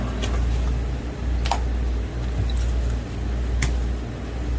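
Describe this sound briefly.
Knife scraping along the skin of an olive flounder fillet on a plastic cutting board as the skin is stripped off.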